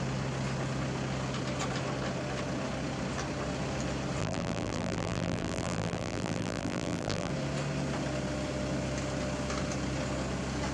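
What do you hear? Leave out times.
Diesel engine of a CAT 305.5E2 mini excavator running steadily as the machine drives up to and onto a truck's loading ramps.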